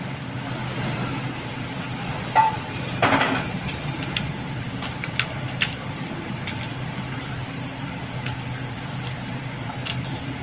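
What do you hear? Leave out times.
A steady low hum throughout.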